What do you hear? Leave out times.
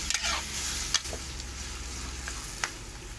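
Pork and tomato frying and sizzling in a steel wok, with a metal spatula scraping and turning them again and again.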